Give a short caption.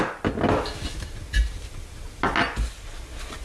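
Brass stove valve parts and small metal tools clinking and knocking as they are handled and set down on a wooden workbench.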